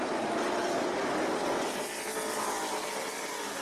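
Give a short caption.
Pack of Pro Late Model stock cars' V8 engines running at racing speed, a continuous drone from the field. Cars pass close several times, each pass falling in pitch as it goes by.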